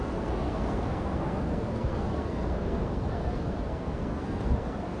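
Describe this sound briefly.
Steady rushing of sea surf and wind, heaviest in the low end.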